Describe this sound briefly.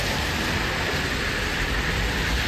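Trolleybuses and other traffic passing on a rain-wet street: steady tyre noise on the wet road with a low motor hum.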